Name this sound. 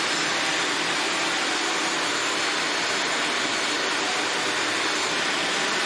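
blower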